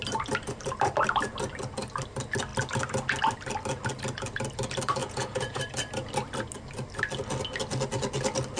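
Whisk beating milk into eggs in a bowl: quick, regular clicking strokes against the bowl with liquid sloshing.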